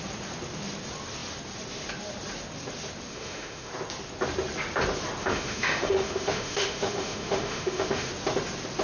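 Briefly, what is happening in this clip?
Cloth duster wiping marker off a whiteboard.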